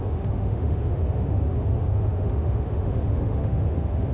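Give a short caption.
Steady low rumble of road, tyre and engine noise heard inside a car's cabin while driving on a freeway, with a few brief clicks.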